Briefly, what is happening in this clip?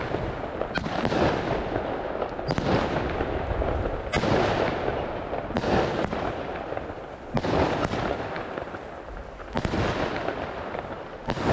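A consumer fireworks battery (cake).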